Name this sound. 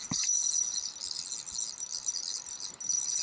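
insect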